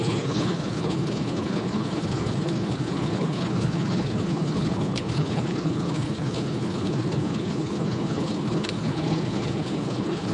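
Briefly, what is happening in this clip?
Steady noise inside a car's cabin while driving on a wet road in the rain: tyre and road noise on wet pavement and rain on the car, with the engine running underneath.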